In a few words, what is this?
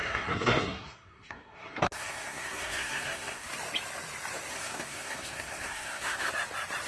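water splashing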